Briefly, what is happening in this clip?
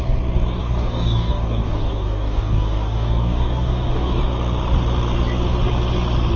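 Kubota M6040SU tractor's diesel engine running steadily as the tractor drives through a muddy field.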